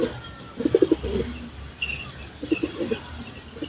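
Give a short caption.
Domestic pigeons cooing in about six short, pulsing bouts.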